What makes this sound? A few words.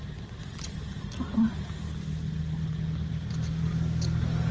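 motor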